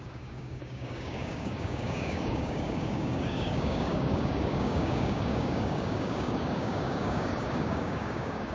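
Ocean surf: a wave breaking and washing up the sand, swelling to a peak about halfway through and then fading.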